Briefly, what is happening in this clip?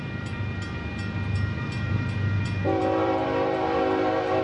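Level-crossing bell ringing steadily while a Union Pacific diesel locomotive approaches and sounds its air horn in the grade-crossing pattern.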